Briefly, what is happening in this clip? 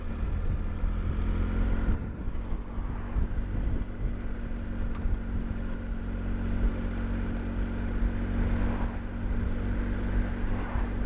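Motorcycle engine running steadily while riding, with a constant rush of road and wind noise.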